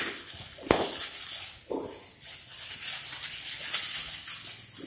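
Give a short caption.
Thin plastic fruit-protection bags crinkling and rustling as hands pull them open and off the fruit.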